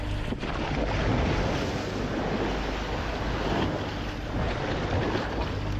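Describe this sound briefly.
Sea water washing and splashing around a boat's stern, with wind buffeting the microphone, over a steady low hum from the boat's machinery.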